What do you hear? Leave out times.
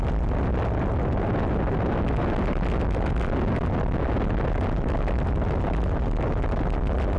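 Wind buffeting the microphone of a camera mounted on a racing bicycle moving at speed in a pack, a loud, steady rumble with road vibration mixed in.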